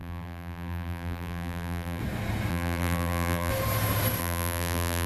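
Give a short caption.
A CN freight train passes at speed.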